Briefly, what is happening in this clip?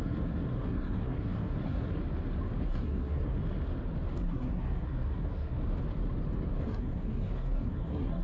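Nissan car driving along a road: a steady low rumble of engine and tyre noise.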